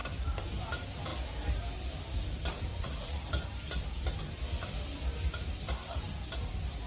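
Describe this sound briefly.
Metal spatula scraping and clinking against a steel wok as chicken pieces are stir-fried in hot oil, with steady sizzling over a low rumble.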